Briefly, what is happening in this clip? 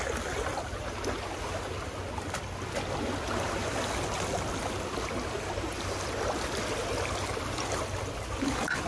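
Sea water washing against a seawall, rising and falling, over a steady low hum.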